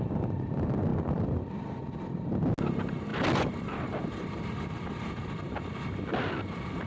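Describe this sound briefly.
Motorcycle running at road speed with heavy wind noise on the microphone, broken by four short louder rushes of noise.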